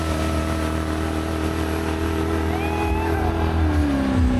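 Off-road Jeep engine held at high revs under load while the tyres dig and throw dirt, a steady pitch that drops lower about four seconds in.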